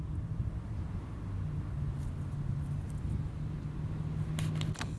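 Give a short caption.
A low, steady engine hum, like a motor vehicle running nearby.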